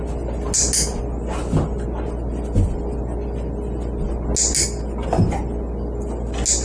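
A dog-training clicker clicked three times, each a quick double click, marking the dog's touches on the Swiffer during a shaping session. A dull thud comes about two and a half seconds in, over a steady low hum.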